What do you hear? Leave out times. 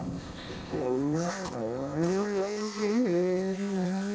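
An 85cc two-stroke motocross bike's engine, heard from on board, revving hard.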